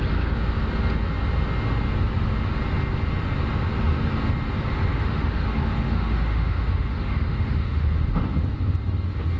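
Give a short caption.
Airbus A310's twin jet engines at takeoff power, a loud steady low rumble heard from inside the aircraft as it lifts off and climbs away.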